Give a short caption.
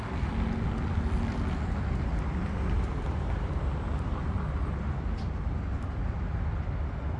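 Road traffic: a steady hum of passing cars.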